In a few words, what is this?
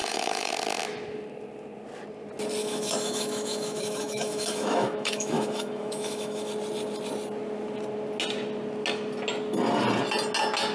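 welding and wire brush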